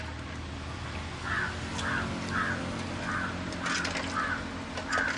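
A bird cawing seven times in an even series, a little over one call a second, starting about a second in. Under it, cashews fry in oil in an aluminium pan, with a few clicks of a steel spoon against the pan.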